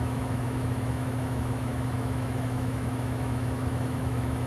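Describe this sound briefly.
Transformer soldering gun humming steadily with its trigger held, a low mains buzz, as its loop tip heats a twisted linesman splice and rosin-core solder melts into the wire strands.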